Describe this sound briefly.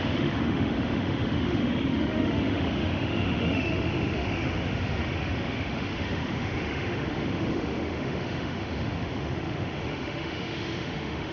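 Boeing 777 jet airliner landing.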